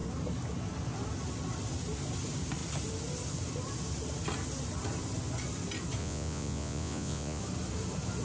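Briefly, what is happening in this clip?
Metal utensils stirring and clinking in a steel saucepan of ramen broth on an induction hob, with a few sharp clinks over a steady kitchen hum.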